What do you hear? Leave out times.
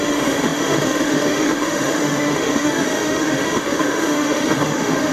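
Freight train cars rolling past: a steady rushing noise of steel wheels on the rails.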